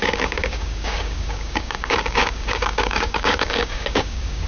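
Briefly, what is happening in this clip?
Fingernails slowly scratching the textured woven fabric of a hard Polaroid sunglasses case.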